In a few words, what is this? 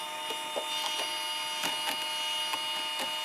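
hand mixer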